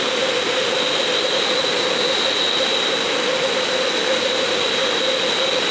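Steady underwater hiss with an even hum and a fainter high whine running through it, as picked up by a GoFish Cam underwater fishing camera in its sealed housing.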